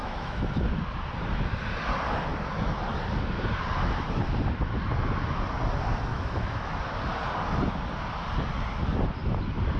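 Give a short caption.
Wind rushing over a bicycle-mounted GoPro's microphone as it rides along, with car traffic swelling and fading as it passes on the road alongside.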